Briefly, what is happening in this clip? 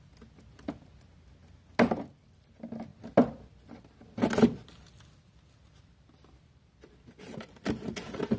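Hands working at a car's plastic wheel-well liner and rear suspension: a few sharp clicks and knocks.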